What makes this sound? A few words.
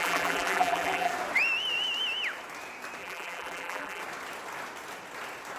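applause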